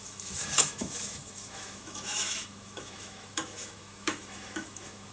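Light handling sounds as Titebond wood glue is squeezed from its bottle and spread by hand along the edge of a pine body blank: a few small sharp ticks and taps, with a soft brief rub about two seconds in.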